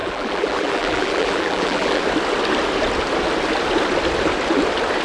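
River water rushing steadily, an even, continuous flow.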